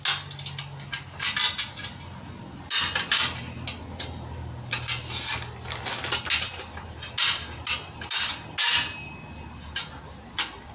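Metal grill-assembly hardware (bolts and steel legs or braces) clinking and knocking as it is handled, about a dozen sharp, irregularly spaced clinks.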